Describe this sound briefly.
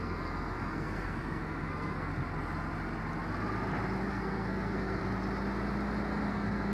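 Large farm tractor's diesel engine working hard under load, hauling a loaded dump trailer through deep mud.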